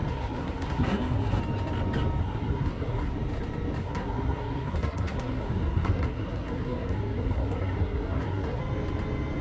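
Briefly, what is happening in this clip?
Inside a Class 321 Renatus electric multiple unit's motor coach: a steady rumble of wheels on track with scattered clicks and knocks.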